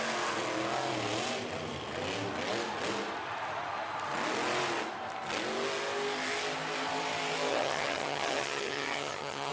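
Grave Digger monster truck's engine revving hard, its pitch swinging up and down repeatedly, then climbing about two-thirds of the way in and holding high.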